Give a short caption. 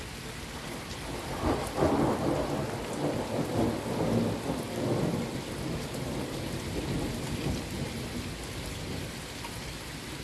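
Thunder rolling over steady rain.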